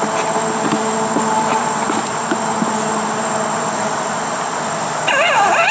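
Small electric motor and gears of a battery-powered Buzz Lightyear ride-on toy whining as it drives. A little over four and a half seconds in, a louder whine cuts in, dips and climbs in pitch, then holds steady.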